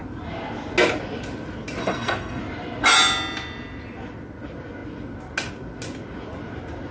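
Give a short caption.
Hand tools being handled and set down on a workbench: scattered clicks and knocks.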